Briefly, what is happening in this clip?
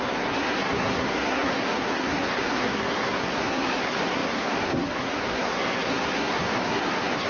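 Heavy storm rain pouring steadily on a forest hut.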